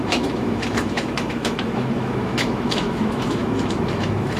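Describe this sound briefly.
Scattered light clicks of typing on a computer keyboard, irregular and a few at a time, over a low steady room hum.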